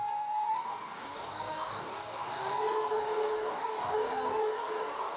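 Small electric motor spinning a 30 mm three-blade 3D-printed boat propeller under water in a test tank: a steady whine over churning water, rising slightly in pitch about a second in and gliding down as the motor stops near the end.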